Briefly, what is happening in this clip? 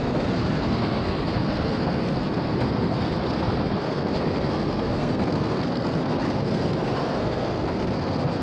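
Car driving at a steady speed: an even rushing of tyre and wind noise that holds unchanged throughout.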